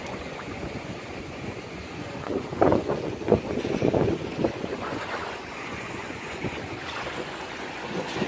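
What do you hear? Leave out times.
Wind buffeting the microphone over a flooded street.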